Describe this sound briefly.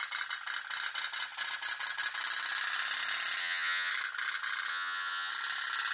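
Homemade pop-pop boat's candle-heated foil boiler steaming and sputtering as it drives the boat along, a steady high, noisy sound that starts suddenly.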